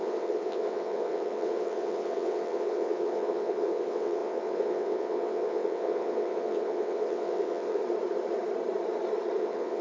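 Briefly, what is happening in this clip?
Homemade propane blacksmith forge running, its burner giving a steady, even rushing noise.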